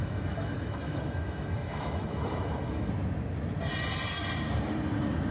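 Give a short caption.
Freight train cars rolling past a grade crossing.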